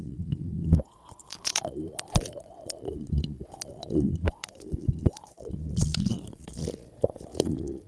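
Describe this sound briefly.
Close-up chewing and wet mouth noises, with many sharp clicks and smacks, as a man chews on a thin white cord held at his lips.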